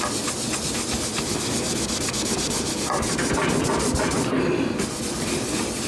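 Cloth rubbing polishing compound back and forth by hand over a Bakelite radio case, a steady scrubbing. There is a brief sharp knock about three seconds in, then a second or so of heavier strokes.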